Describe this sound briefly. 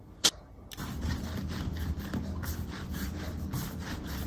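Hands handling bread dough on a granite worktop, with two sharp taps.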